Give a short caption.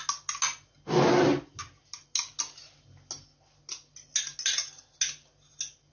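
Metal fork and spoon stirring a sauce in a small glass bowl, clinking against the glass in bursts of rapid taps with pauses between.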